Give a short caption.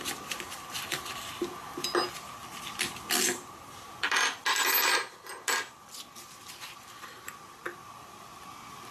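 A 4 mm Allen key working the cap screws out of an EGR valve, with scattered metallic clicks and clinks as the steel screws are set down on a wooden bench and the metal parts are handled. A faint steady high tone runs underneath.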